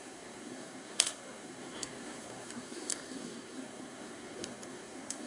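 Lock pick working the pins of a cutaway brass TESA T60 euro cylinder held under a tension wrench: a few small sharp metal clicks, the loudest about a second in, with fainter ticks between.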